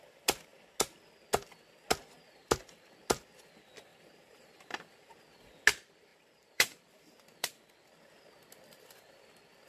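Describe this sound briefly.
Machete blade striking bamboo on a wooden log as split culms are chopped into strips.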